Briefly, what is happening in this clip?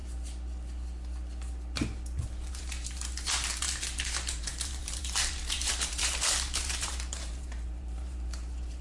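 Foil trading-card pack wrapper crinkling and tearing open, with scattered crackles as the cards are handled, over a steady low electrical hum.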